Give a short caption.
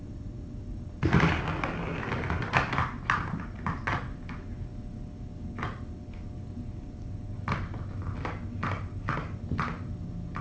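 Kittens knocking plastic toys about on a hard floor.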